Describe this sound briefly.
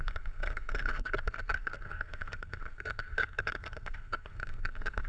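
Mountain bike ridden over a rough stony singletrack: continuous rattling and clatter of the bike over stones, with low wind rumble and a steady high buzz.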